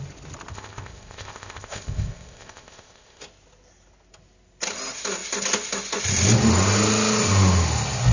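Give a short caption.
2010 Subaru Impreza's flat-four engine being started and run.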